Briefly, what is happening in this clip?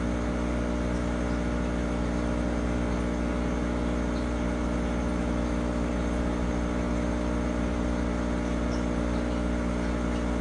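Aquarium equipment's steady electrical hum, low and unchanging, with a faint hiss above it.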